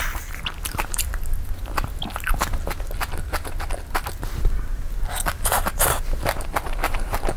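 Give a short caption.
Close-miked eating sounds: steady wet chewing with crisp crackling crunches, louder in a few clusters.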